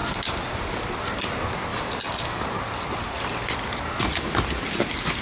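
Garlic cloves being peeled by hand: dry papery skins crackling and snapping in scattered short clicks.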